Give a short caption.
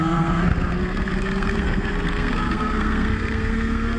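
Rotax Max 125cc two-stroke kart engine at racing speed, its pitch climbing steadily on the straights and dropping sharply as the kart brakes into corners, several times over.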